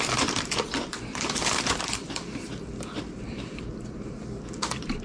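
A crinkly Bugles snack bag rustling as a hand digs inside it for chips, busiest in the first two seconds, then dropping to faint, scattered crinkles.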